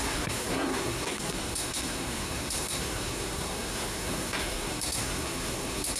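Computer mouse button clicks, mostly in quick press-and-release pairs, spaced a second or so apart, with one duller single knock about half a second in, over a faint steady hum.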